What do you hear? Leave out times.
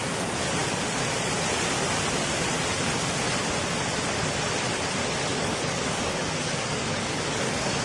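Small waterfall: water pouring over a stone ledge into a pool, a steady rush.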